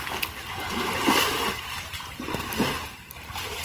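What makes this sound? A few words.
water splashing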